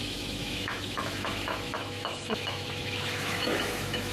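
Chopped onions sizzling in a stainless steel saucepan while a wooden spoon stirs them. Between about a half and two and a half seconds in, the spoon knocks against the pan about eight times in quick succession.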